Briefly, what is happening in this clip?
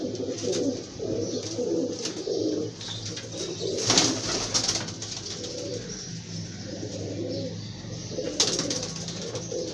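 Domestic pigeons cooing over and over, low and pulsing.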